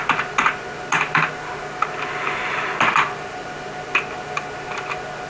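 Typing on a computer keyboard: a quick run of keystrokes in the first second and a half, then a few single key presses spread through the rest.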